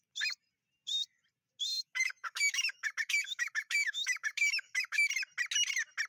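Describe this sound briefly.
Grey francolin calling.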